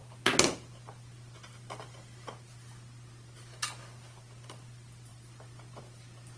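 A hot glue gun set down on a wooden table with a sharp double knock about half a second in, followed by scattered light taps and clicks of cardboard kit pieces being handled and pressed together. A steady low hum runs underneath.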